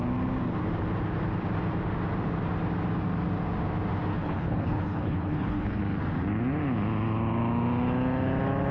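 Subaru flat-four engine and road noise from a car driving on the road. About six seconds in, the engine note briefly rises and drops, then climbs steadily as the car accelerates.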